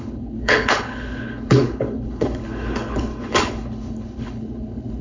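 Several sharp clicks and knocks from small objects being handled, the loudest a quick pair about three quarters of a second in, then single knocks over the next few seconds.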